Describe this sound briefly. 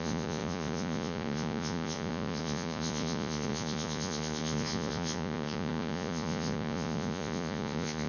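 Small piece of 220-grit sandpaper rubbed back and forth by hand against the cut edge of a model horse, a rapid, continuous scratching as the sharp edges are smoothed off. A heater runs steadily underneath.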